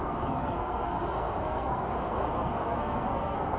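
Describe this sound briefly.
Steady rushing noise of riding an e-bike at speed: wind over the handlebar-mounted camera mixed with the hiss of highway traffic passing alongside.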